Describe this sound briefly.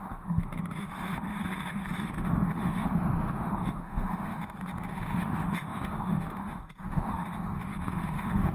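Steady rush of wind buffeting a GoPro Hero2 in its waterproof housing during a downhill ski run, mixed with the skis running over snow.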